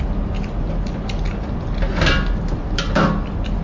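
Light clicks and taps of king crab shell pieces and utensils being handled at a meal table, with two louder brief sounds about one and a half and two and a half seconds in.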